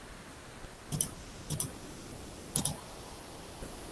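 Three faint computer mouse clicks over near silence, about a second, a second and a half, and nearly three seconds in.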